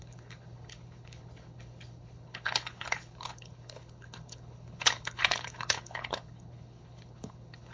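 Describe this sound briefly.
Australian Cattle Dog crunching dry kibble from a plastic slow-feeder bowl: irregular clusters of crisp crunches and clicks with short pauses between, over a steady low hum.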